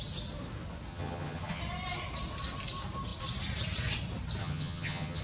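Outdoor insect drone: a steady high-pitched buzz with short chirps repeating a few times a second, over a low rumble.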